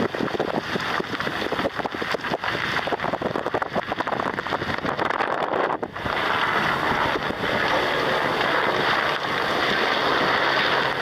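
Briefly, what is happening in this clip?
Car driving on an unpaved dirt road: steady tyre and road noise with many small knocks and rattles.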